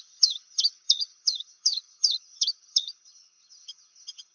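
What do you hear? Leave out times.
A small songbird calling.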